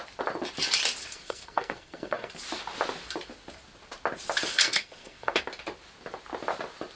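Steel tape measure being drawn out and retracted along a scrap-wood board, its blade rattling in three short hissing bursts, amid light clicks and knocks from handling the wooden planks.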